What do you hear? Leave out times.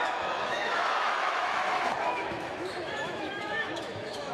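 A basketball dribbled on a hardwood gym floor, with short high sneaker squeaks and crowd chatter in a large echoing gym.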